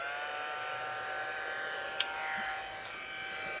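Embossing heat tool switched on, its fan motor winding up in pitch and then running with a steady hum and rush of air. It drops out for an instant near the end.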